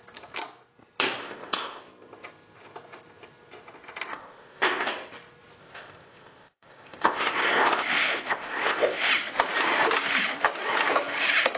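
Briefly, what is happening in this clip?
Socket wrench clicking and tools clattering as the spark plug is taken out of a lawn mower engine and a spark tester is fitted.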